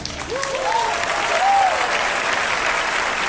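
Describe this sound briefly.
Large crowd applauding in a town square.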